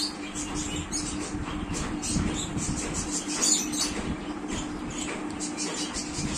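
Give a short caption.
Black colour pencil scratching across paper in quick, irregular short strokes, close up, over a faint steady hum.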